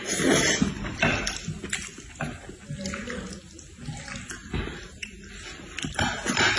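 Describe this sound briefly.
People eating at a table: wet chewing and slurping of noodles, with a few sharp clicks of chopsticks against dishes.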